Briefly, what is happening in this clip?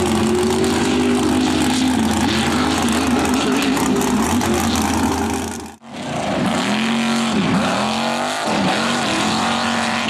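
Mud racing trucks' V8 engines revving hard, their pitch surging up and down over and over as the trucks tear through the mud pit.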